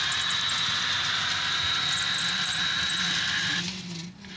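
Model diesel locomotive running with its onboard engine sound, a steady drone and hiss through a small speaker, with the train's running noise. The sound dips out briefly near the end.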